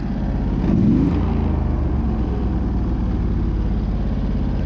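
Simplicity lawn tractor's engine running steadily at a standstill, its note briefly swelling about a second in.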